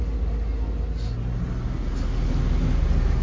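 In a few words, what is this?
vehicle engine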